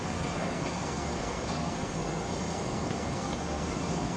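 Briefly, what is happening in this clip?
Steady, loud rushing noise of running machinery, even and without rhythm.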